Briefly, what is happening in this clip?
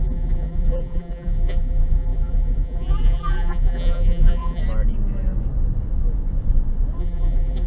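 Steady road and engine rumble inside a moving car.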